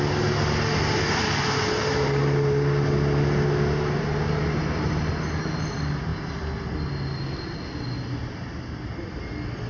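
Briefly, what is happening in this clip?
Road traffic on a city boulevard: cars, motorcycles and buses passing, with a steady low engine drone.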